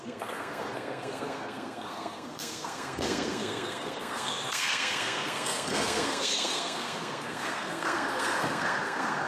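Murmur of voices echoing in a large sports hall, with a few sharp knocks of table tennis balls on bats and tables, the loudest about four and a half and five and a half seconds in.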